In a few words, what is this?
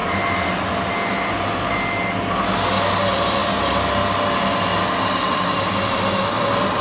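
reversing beeper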